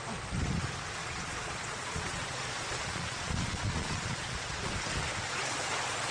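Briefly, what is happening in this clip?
Shallow water running steadily over muddy ground in a continuous rushing flow, with a few low thumps in it.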